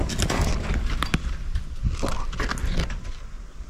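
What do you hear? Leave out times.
Footsteps with irregular knocks and scuffs over a low rumble.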